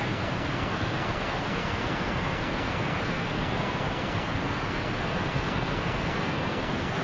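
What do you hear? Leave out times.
Whitewater rapids rushing around and against the bow of an inflatable raft, a steady loud rush of water.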